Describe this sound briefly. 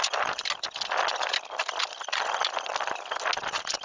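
A dense, irregular clatter of knocks, clicks and scuffing from a board and gear being handled at a car's open boot.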